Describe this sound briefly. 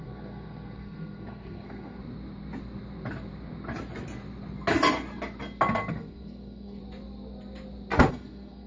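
Metal cookware clattering and clanking as a frying pan is handled at an electric stove.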